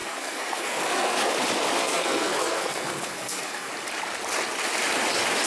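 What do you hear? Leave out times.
Sea surf breaking and washing over rocks and pebbles on a rocky shore.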